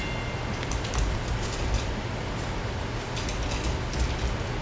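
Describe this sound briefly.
Two ringing clinks from a small stainless steel bowl struck by a toucan's beak.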